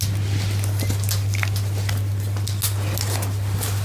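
A puppy tearing and crinkling wrapping paper off a present with its teeth: scattered short rips and rustles, the loudest a little under three seconds in.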